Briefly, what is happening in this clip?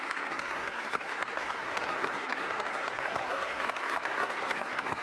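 Concert audience applauding.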